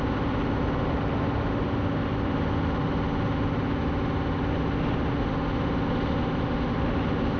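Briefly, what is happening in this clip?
Scania truck's diesel engine running steadily in a low gear with a constant drone and road noise, holding the truck at a steady speed on a steep descent.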